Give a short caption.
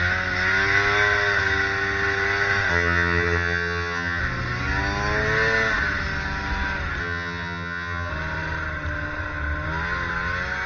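Arctic Cat ZR 500 snowmobile's two-stroke engine running at speed, its pitch rising and falling repeatedly as the throttle is opened and eased off, over a steady hiss.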